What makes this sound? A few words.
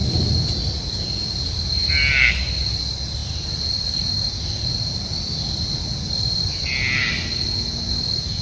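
animal calls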